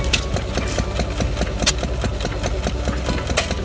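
Vintage hit-and-miss gas engines running: a fast, steady mechanical clatter with three sharp cracks about a second and a half apart.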